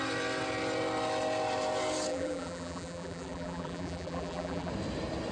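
BNSF freight train passing: the locomotive's multi-note air horn holds one long chord that cuts off about two and a half seconds in. The empty tank cars then rumble and clatter past on the rails.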